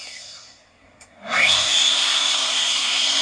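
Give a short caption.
DeWalt DWP611 compact router on a desktop CNC, switched by the CNC controller through a newly wired solid-state relay.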